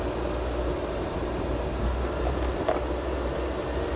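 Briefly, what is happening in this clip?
Jeep Wrangler JL driving off-road.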